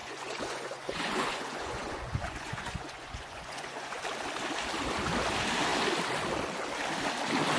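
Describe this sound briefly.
Wind buffeting the microphone over small waves lapping on a pebble shore.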